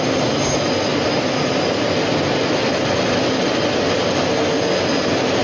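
Military jet engine noise heard from aboard the aircraft: a steady, even rush with a faint high whine.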